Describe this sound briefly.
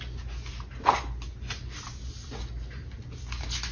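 Pages of a large, heavy-paper LP booklet being turned by hand: soft swishes and rustles of paper sliding and flipping.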